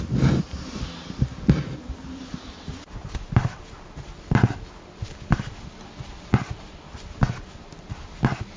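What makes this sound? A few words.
embroidery needle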